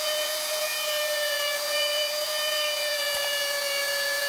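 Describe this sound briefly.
Small electric router running at speed with a fine carving bit, a steady high whine over a hiss, as the bit cuts a relief pattern into a wooden board.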